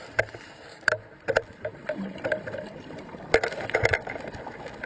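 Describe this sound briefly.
A scuba diver breathing underwater through a regulator.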